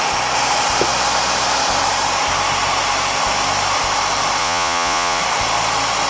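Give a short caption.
Handheld hair dryer running steadily, blowing air over wet paint on a wooden box lid to dry it.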